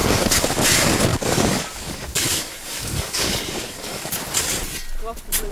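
Spades digging into hard-packed snow: a series of separate crunching strokes and scrapes as snow is cut and shovelled out.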